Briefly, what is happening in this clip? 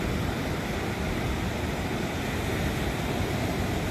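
Surf breaking steadily on a sandy beach, a continuous wash of waves that swells now and then, with wind rumbling on the microphone.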